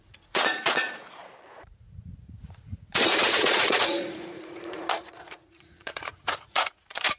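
Gunfire on steel targets: two handgun shots, then about a second of rapid .308 fire from an FN SCAR 17 rifle. A struck steel plate keeps ringing on one steady note for about two seconds, and a few more sharp cracks follow.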